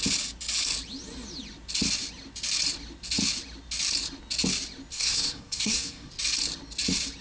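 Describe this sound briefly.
midTbot ESP32 pen plotter drawing short hatching strokes with a white gel pen on paper.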